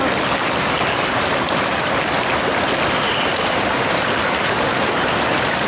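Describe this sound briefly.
Steady rush of water pouring over the inflow weirs and flowing along concrete trout-farm raceways.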